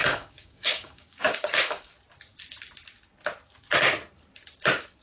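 Gritty potting substrate being crumbled off a houseplant's root ball by hand and dropping into a plastic bowl: several short, irregular crunchy rustles with quiet gaps between.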